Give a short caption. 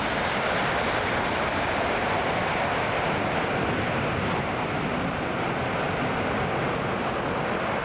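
Airbus A380's four jet engines giving a loud, steady rushing roar as the airliner rolls out along the runway after touchdown.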